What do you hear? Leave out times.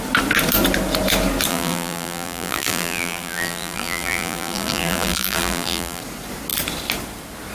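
Sharp clicks and taps of a battery cell and metal battery cover being handled and seated in a small metal vape box mod: scattered single clicks.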